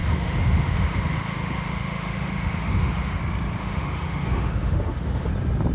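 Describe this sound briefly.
A motor vehicle moving at road speed.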